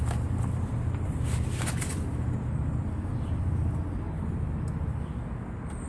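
Foil ration pouches crinkling and rustling as they are handled and set down, with a few sharp crinkles about one and a half seconds in, over a steady low rumble.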